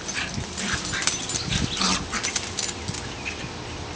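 Small dogs playing together on grass: scattered short scuffling noises and clicks, with faint dog vocal sounds.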